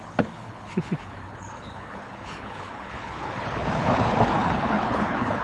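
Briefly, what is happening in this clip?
Goat kid rummaging in a cardboard box on a wooden pallet: irregular sharp knocks and scuffs of cardboard and hooves on wood.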